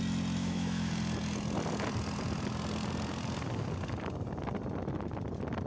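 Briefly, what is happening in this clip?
CFMoto CForce 550 quad's single-cylinder engine running steadily as it rides through shallow snow.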